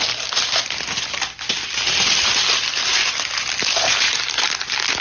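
Thin plastic packets of diamond-painting drills crinkling and rustling continuously as they are handled and sorted.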